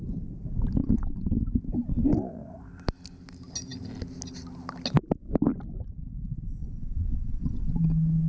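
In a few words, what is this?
scuba bubbles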